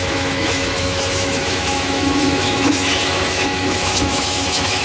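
Pressure washer running steadily, its water jet spraying against the underside of a vehicle chassis: a continuous hiss of spray over a steady motor hum.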